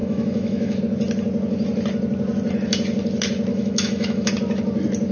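A hand mixing raw hilsa pieces into mustard paste in a steel tiffin box: soft wet squelching and scraping, with several sharp clicks against the steel in the second half. A steady hum runs underneath.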